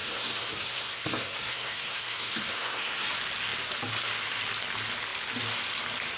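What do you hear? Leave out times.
Shallots, green chillies and cashews sizzling in hot ghee in one pan and sliced potatoes frying in oil in another: a steady crackling sizzle. A wooden spatula stirs and knocks against the pans now and then.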